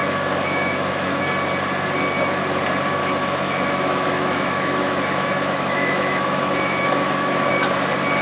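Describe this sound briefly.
Heavy construction machinery running steadily.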